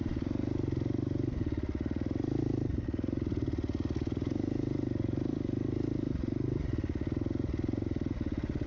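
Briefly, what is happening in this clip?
Motorcycle engine running steadily while the bike is ridden, heard close up.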